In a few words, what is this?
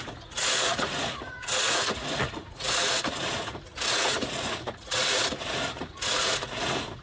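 chain hoist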